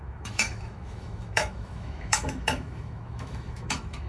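Five light, sharp clinks of long metal skewers and dishes knocking on plates, a glass baking dish and a tile tabletop, irregularly spaced, as peeled pineapples on skewers are handled and set down.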